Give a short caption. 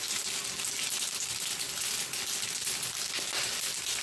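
Spaghetti sizzling in a hot nonstick pan, a steady hiss with scattered small crackles.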